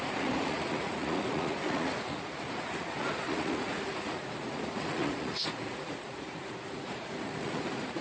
日本, 北海道斜里郡斜里町豊倉 - in the cloudy sky
Recording rain but I think its going to be looking up at the sky to fall at any moment. Please note that there are only about 10 seconds.